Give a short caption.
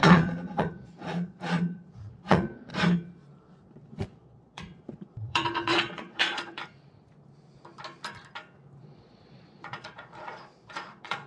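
Steel sawmill frame parts and hardware knocking and clinking as they are handled and fitted together by hand: many irregular sharp knocks, some with a short metallic ring.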